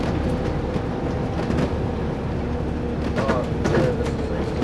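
Cabin noise of a moving Scania OmniCity single-deck bus: steady engine and road noise with a steady whine running under it, and a few light clicks.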